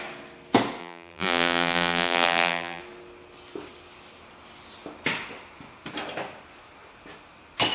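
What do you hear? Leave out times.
Hand tools clicking and knocking on the metal of a car's upper ball joint as its stud nut is tightened.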